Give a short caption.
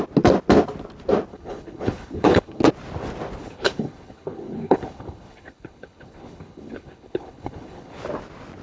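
Bostitch 16-gauge pneumatic stapler firing 2-inch staples into the finger joints of wooden beehive supers: a string of sharp shots, a few at a time.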